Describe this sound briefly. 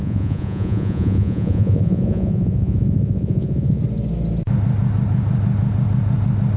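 Subaru Impreza's flat-four engine and exhaust rumbling as the car drives by, pitch rising and falling as it revs and eases off.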